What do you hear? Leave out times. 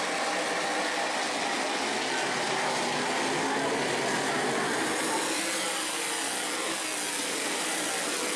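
Tour-Type modified race cars running at racing speed around a short oval, their V8 engines blending into a steady, loud drone.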